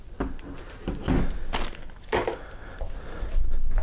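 Hard plastic storage case being handled on a tabletop: three sharp clicks and knocks about half a second apart, then a dull bump near the end.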